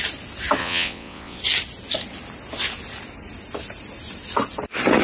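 Insects droning steadily at a high pitch, with a few scattered soft knocks and rustles from the ploughing. The sound cuts out for an instant about four and a half seconds in.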